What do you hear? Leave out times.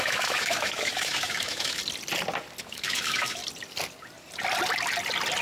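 Water splashing and trickling as small chicken pieces are rinsed by hand in a vessel of water, in three bouts with sharp little splashes.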